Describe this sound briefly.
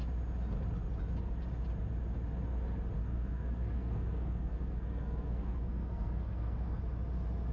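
Semi truck's diesel engine and tyres droning steadily at highway cruising speed while pulling a loaded trailer, heard from inside the cab.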